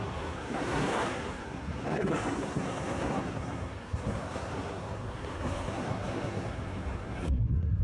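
Small waves breaking and washing up on a sandy shore, an even rushing surf that swells twice in the first few seconds. Near the end it cuts off abruptly and gives way to a low rumble of wind on the microphone.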